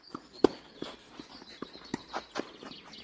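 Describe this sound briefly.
Tennis rally on a clay court: sharp racket-on-ball strikes.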